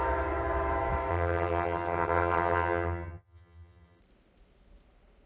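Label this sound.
train horn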